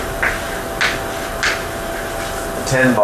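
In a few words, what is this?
chalk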